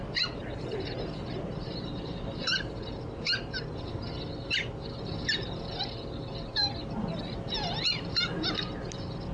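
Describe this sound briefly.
A dachshund puppy yapping at its own reflection in a mirror: about fifteen short, high-pitched yips, some single and some in quick runs of three or four.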